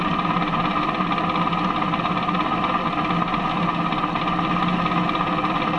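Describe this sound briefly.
Tractor-towed grain trailer on the move, heard as a rough, uneven low rumble.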